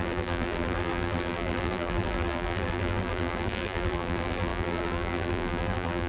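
Small passenger ferry's engine idling at the pier: a steady low rumble with a constant hum over it. A few faint knocks about three and a half seconds in.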